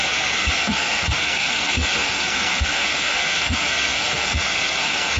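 About ten soft, dull clicks from a computer mouse and desk at irregular intervals, over a steady microphone hiss.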